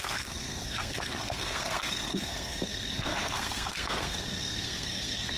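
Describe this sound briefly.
Muddy paddy water sloshing and splashing as hands and legs churn through it, over a steady high insect chorus.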